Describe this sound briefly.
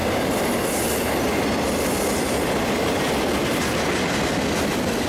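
Union Pacific freight train's cars rolling past on the rails: a steady, loud wheel-on-rail noise that holds without a break.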